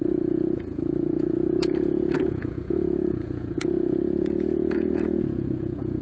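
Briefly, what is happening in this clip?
Four-stroke enduro dirt bike engine climbing a rough trail, its note swelling and dropping with the throttle.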